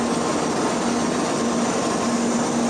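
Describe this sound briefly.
Tokaido Shinkansen train at the platform.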